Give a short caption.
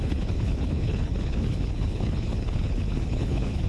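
Loud airflow and jet engine noise around a large jet's main landing gear during a touch-and-go: a steady heavy rumble.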